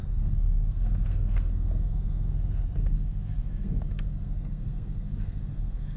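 Car driving slowly, heard from inside the cabin: a steady low rumble of engine and tyres.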